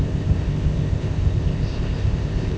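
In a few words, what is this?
pickup truck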